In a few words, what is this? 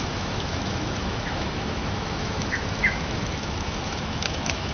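rustling leaves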